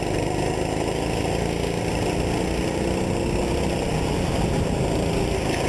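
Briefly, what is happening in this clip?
Go-kart's small engine running hard, heard on board, its pitch rising and falling again and again as the throttle is opened and eased.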